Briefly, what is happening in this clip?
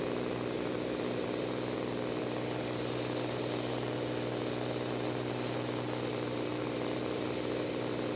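Propeller aircraft engine and spinning propeller running at a steady, unchanging pitch in level flight.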